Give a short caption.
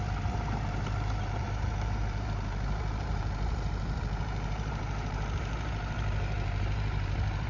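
Komatsu D20P bulldozer's diesel engine running steadily, with a faint whine that comes and goes.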